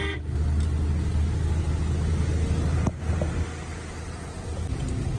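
Truck engine running steadily, heard from inside the cab, with road and rain noise from the wet highway. A short pitched tone of about half a second comes right at the start, and a single sharp knock about two and a half seconds in.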